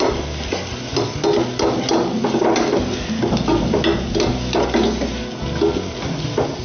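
Metal ladle scraping and knocking against a stainless-steel saucepan while shredded cabbage, carrot and capsicum are stir-fried in oil, with a steady sizzle beneath the irregular clinks.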